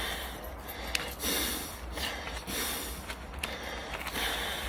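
A man breathing heavily and repeatedly through his mouth, out of breath after exertion, over a steady low rumble.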